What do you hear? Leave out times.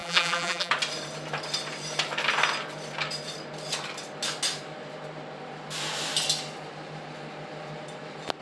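Perforated steel trays of chilli-coated cashews clinking and clattering as they are handled, with the nuts rattling as they are tipped from one tray into another.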